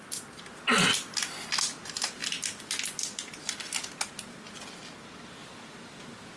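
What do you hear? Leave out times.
Paintbrush knocked and rattled against a water container as it is rinsed: one loud knock.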